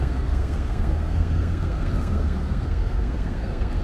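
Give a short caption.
Steady low rumble of busy city road traffic, continuous and without distinct events.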